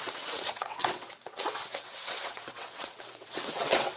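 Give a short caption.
Close rustling and crinkling handling noise with several sharp knocks and clicks, with a faint low hum underneath.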